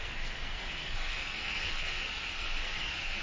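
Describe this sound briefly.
Paintbrush bristles dabbing and scrubbing acrylic paint on mixed-media paper, laying snow onto painted pine branches.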